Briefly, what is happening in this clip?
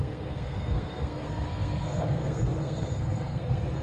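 McDonnell Douglas MD-11 trijet freighter's engines running as the jet rolls slowly along the runway: a steady low rumble with a faint steady hum above it.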